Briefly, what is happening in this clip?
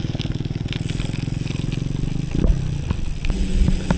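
Gravel bike rolling along, heard from a camera mounted on the bike.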